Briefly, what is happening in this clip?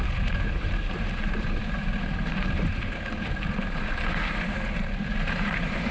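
Wind rushing over the microphone while riding a bicycle on a rough track.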